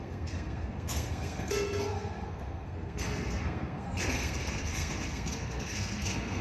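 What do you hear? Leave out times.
Balls rolling and clattering along the metal wire tracks of the DinDon giant ball-run machine.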